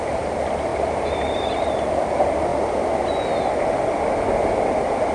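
Steady outdoor background noise, a continuous hiss over a low rumble, with two short faint high-pitched calls about a second and about three seconds in.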